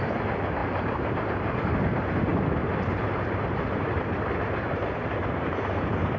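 CSX freight train rolling past, a steady noise of wheels on rail, heard through a consumer camcorder's microphone.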